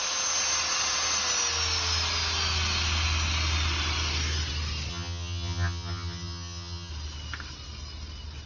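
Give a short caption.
Electric angle grinder switched on with nothing to cut.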